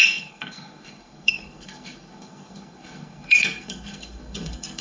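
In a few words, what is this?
parrot on cage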